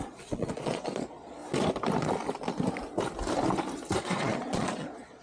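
Gloved hands and boots scraping, knocking and shuffling on rock while climbing, close to the microphone: a busy, irregular run of short scrapes and clicks.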